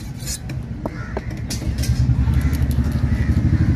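A few sharp knocks of a large knife against a wooden chopping block as a fish head is cut, in the first two seconds. From about two seconds in, a motor engine runs close by, a low pulsing rumble that grows louder and drowns out the rest.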